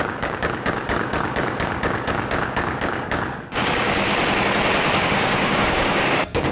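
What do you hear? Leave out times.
Automatic gunfire fired into the air.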